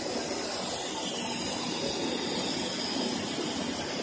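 Cast stretch-film extrusion line running: a steady, high hiss over an even machinery noise.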